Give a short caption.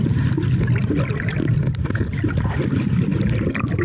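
Underwater ambience picked up by a camera on a coral reef.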